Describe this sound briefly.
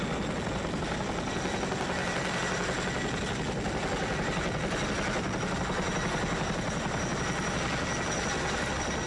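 Boeing Chinook tandem-rotor helicopter running under power, its two rotors beating and its twin turbines whining steadily at a high pitch.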